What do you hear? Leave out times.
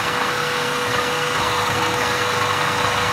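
Vertical milling machine's spindle running with a steady whine while an end mill cuts a chamfer on the corner of a metal block.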